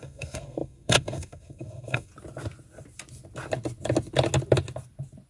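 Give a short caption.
Screwdriver tightening the screws of a dashboard display unit into its plastic mount.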